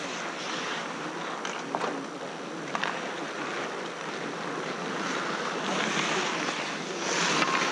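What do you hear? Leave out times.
Ice hockey skates scraping and carving on outdoor rink ice in a steady wash.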